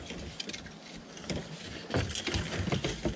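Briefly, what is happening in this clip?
Round mesh crab pot being set up in an aluminium boat.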